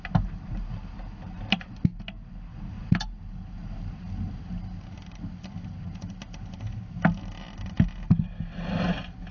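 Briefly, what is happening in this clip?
Water rushing and slapping against the hull of a small sailing dinghy heeled over under sail, over a steady low rumble of wind on the microphone.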